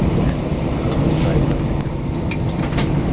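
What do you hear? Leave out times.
Cabin noise inside an Airbus A320-214 taxiing: the CFM56 engines at idle give a steady hum with low tones, with scattered small clicks and rattles over it.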